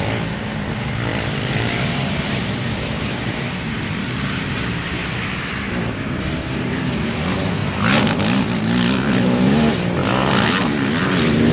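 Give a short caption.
Several four-stroke single-cylinder 450 and 400 class racing quads running hard around a motocross track. Their engine pitch rises and falls again and again as the riders accelerate, shift and back off.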